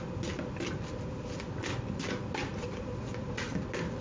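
Tarot cards being shuffled by hand: a string of short, irregular card snaps and flicks.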